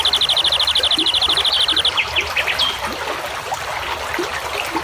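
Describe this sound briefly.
Stream water running over rocks.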